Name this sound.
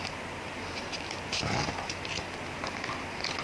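paper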